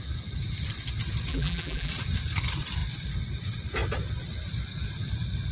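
Plastic instant-noodle seasoning sachets being torn open and crinkled: a couple of seconds of crackling starting about half a second in, then a single click, over a steady background hiss.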